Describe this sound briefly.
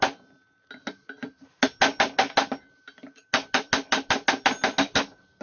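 Hammer driving a steel cold chisel into metal.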